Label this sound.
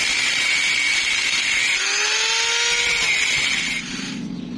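angle grinder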